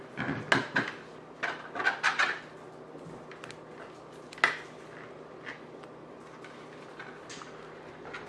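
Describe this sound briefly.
Stiff 800 lb monofilament leader being pulled and worked into a clinch knot with gloved hands.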